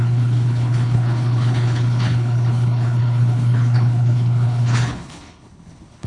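LiftMaster 8365 garage door opener motor running with a steady hum as it lowers a Wayne-Dalton 8500 sectional door, with occasional light clicks from the door moving down its tracks. The motor cuts off suddenly about five seconds in as the door reaches the floor.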